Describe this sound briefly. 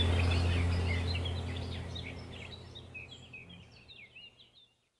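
Birdsong.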